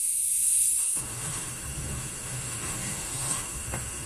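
Granulated sugar pouring from a bag into a pot of liquid, a steady hiss, for about the first second. Then a wooden spoon stirring syrup in an enamel pot, a quieter scraping and swishing with a few faint taps.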